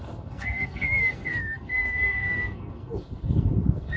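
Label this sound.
whistling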